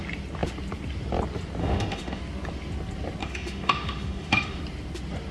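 Close-miked eating sounds: chewing and mouth noises, with a plastic fork clicking and scraping against a glass dish, the two sharpest clicks about three and a half and four seconds in. A steady low hum runs underneath.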